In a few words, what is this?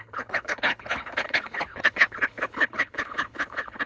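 poultry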